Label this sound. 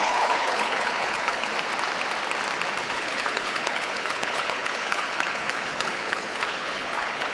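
applause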